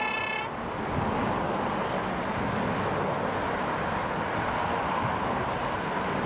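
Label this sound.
train horn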